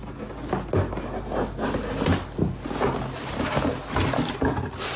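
A cardboard shipping box being picked up and handled: a few knocks and thumps with rubbing of cardboard in between, the sharpest knocks about a second in and just before the end.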